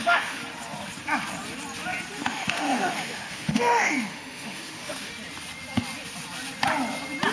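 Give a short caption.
Several people's voices talking and calling out at once, too indistinct for words.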